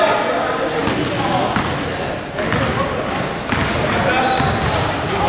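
Basketball bouncing on a hardwood gym floor during play: several sharp bounces about a second apart, with players' voices in the background.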